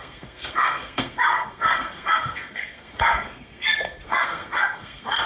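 Shih Tzu puppy barking in short, repeated yaps, about two a second.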